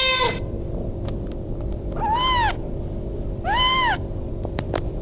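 Kitten meowing to call its mother: three short high meows, each rising then falling in pitch, the first the loudest.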